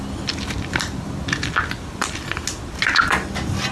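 Hand-squeezed slime making small wet squelching and crackling pops as it is pressed into a small plastic keychain container, with a louder cluster of squelches about three seconds in.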